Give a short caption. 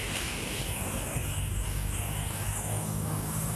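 Floodwater rushing along a street in heavy rain, a steady noisy wash.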